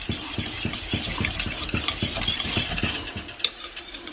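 Wire whisk beating yogurt in a glass bowl, its wires swishing and tapping the bowl in quick, even strokes of about five a second. Faint.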